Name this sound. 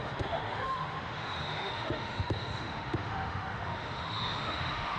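volleyball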